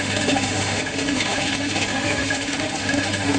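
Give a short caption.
Aquarium filter outlet splashing and gurgling steadily into the tank, its stream falling onto the surface because the water level is low and churning up bubbles. A steady low hum runs underneath.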